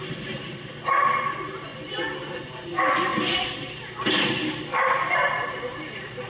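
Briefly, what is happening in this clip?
A dog barking.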